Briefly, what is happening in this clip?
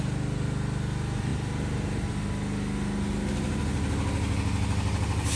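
Heavy truck's diesel engine running steadily as it tows a loaded low-loader trailer.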